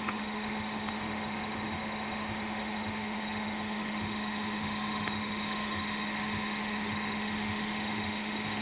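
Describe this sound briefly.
Ariston front-loading washing machine spinning an unbalanced load, its drum and motor running at a steady pitch without rising or falling, with a few faint ticks.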